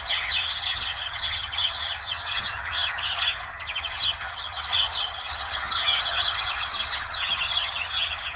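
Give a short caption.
Many small birds chirping continuously, a dense overlapping chatter of short high chirps.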